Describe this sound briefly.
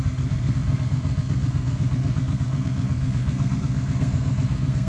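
Suzuki SV650's freshly reassembled 645 cc V-twin engine running on its own after the rebuild.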